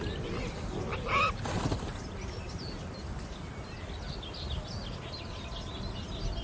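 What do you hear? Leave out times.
Outdoor ambience with birds calling.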